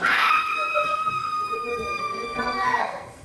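A sharp click, then a high-pitched squeal held for about two and a half seconds, rising at its start and falling away at its end, with lower voices beneath it.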